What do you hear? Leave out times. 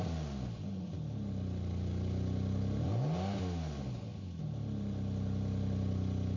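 Alfa Romeo 155's exhaust heard at the twin tailpipes.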